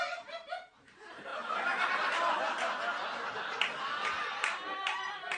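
Theatre audience laughing: a short vocal sound at the start, then a swell of crowd laughter that builds about a second in and holds.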